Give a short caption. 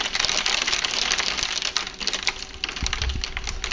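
Hailstones pelting the window glass and pavement in a dense, rapid clatter of small ticks.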